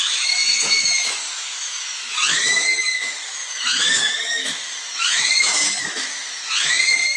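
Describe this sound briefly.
A few knocks as the board is handled.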